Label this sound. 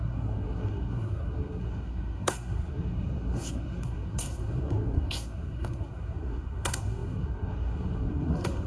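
clicks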